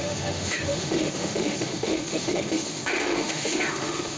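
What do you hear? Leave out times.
Steel spatula repeatedly scraping and clanking against a large steel wok as egg fried rice is stir-fried and tossed, with a steady sizzle of frying underneath and short metallic rings after some strikes.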